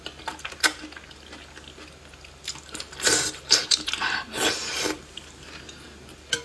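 Close-miked eating: strips of food in sauce slurped from chopsticks and chewed, with two loud wet slurps about three and four and a half seconds in and sharp clicks about half a second in and near the end.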